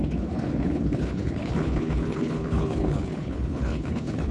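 Motorcycle engines running and revving as riders pull wheelies on a dirt track, with one engine note held steady for about a second near the middle.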